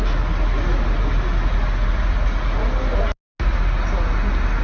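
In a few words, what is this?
voices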